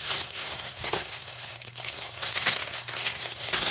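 Thin plastic bag crinkling and rustling as it is handled and pulled open, with many irregular crackles.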